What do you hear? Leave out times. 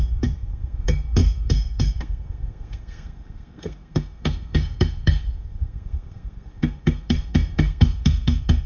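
Small hammer tapping rapidly and evenly around the edge of a metal part through a sheet of paper, cutting out a paper gasket.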